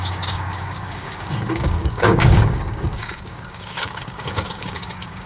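Light metallic clicks and jingling, with one heavy thump about two seconds in.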